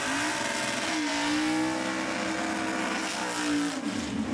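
Supercharged V8 of a 1955 Chevrolet drag car revving up over about a second and held at high revs through a burnout, its rear tyres spinning. The engine drops off sharply near the end.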